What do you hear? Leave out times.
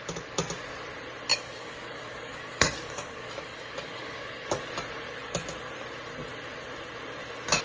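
Slotted spoon scooping boiled shrimp and squid rings out of a stainless steel pot into a china bowl: irregular sharp taps and clinks of the spoon against the pot and the bowl, over a steady hiss.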